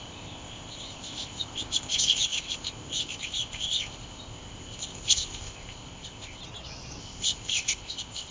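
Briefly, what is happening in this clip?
Small songbirds chirping in scattered bursts.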